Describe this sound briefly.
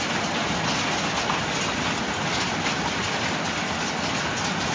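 Hailstorm: hail and rain pelting brick paving in a dense, steady clatter of small sharp ticks.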